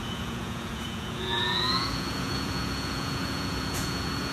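800 hp vertical US Motors electric motor running on its first start-up after a rewind: a steady hum with a high whine that rises in pitch and gets louder about one and a half seconds in, then holds a steady tone as the motor comes up to speed.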